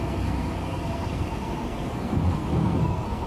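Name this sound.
truck engine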